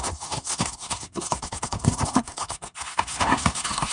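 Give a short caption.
A toothbrush scrubbing the wet, soapy plastic housing and intake grille of an air cooler water pump in quick back-and-forth strokes.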